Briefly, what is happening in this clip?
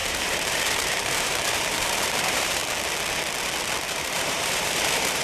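Ground fountain firework (Klasek spinner fountain) spraying sparks with a steady hiss, burning in place instead of turning on its base.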